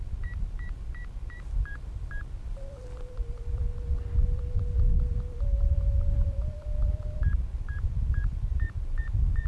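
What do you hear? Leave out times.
Variometer tones from an RC glider's telemetry.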